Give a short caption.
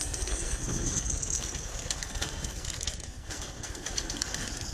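Domestic pigeons at a rooftop loft as they are let out.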